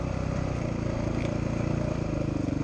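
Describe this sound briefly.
Dirt bike engine running under the rider, heard from on board, its pitch rising and falling again and again as the throttle opens and closes.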